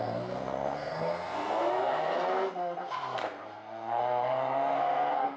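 Volkswagen Mk7 Golf GTI's turbocharged 2.0-litre four-cylinder, on a muffler-deleted exhaust, accelerating hard away. The revs climb, drop at a gear change about two and a half seconds in, then climb again before the sound cuts off abruptly just before the end.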